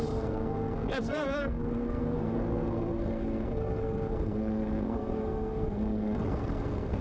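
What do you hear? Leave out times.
Aprilia RS660's 659 cc parallel-twin engine running at speed, its pitch climbing as it accelerates and dropping back between pulls, several times over.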